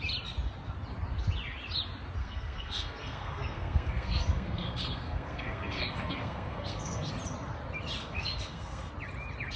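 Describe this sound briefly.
Small songbirds chirping and singing in short, repeated phrases throughout, over a low steady outdoor rumble.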